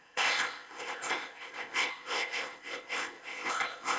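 A ceramic frying pan set down with a clank on a Primus Eta Power stove, then scraped back and forth over its metal pot supports in repeated rubbing strokes, a few a second.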